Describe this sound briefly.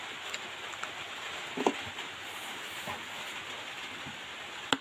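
Rustling of shredded debris and handling noise on the phone's microphone over a steady hiss.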